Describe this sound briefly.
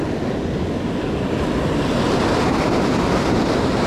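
Shore-break surf washing up and draining back over a sandy beach in steady swells, with wind buffeting the microphone.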